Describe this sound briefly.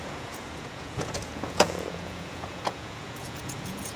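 Several scattered clicks and knocks from a parked sedan as its driver gets out: the door latch opening and the door swinging open.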